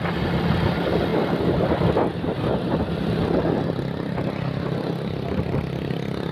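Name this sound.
motorcycle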